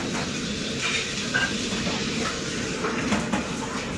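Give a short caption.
Busy commercial kitchen: a steady noise of extraction hood and stoves, with scattered clinks and knocks of dishes, pots and utensils.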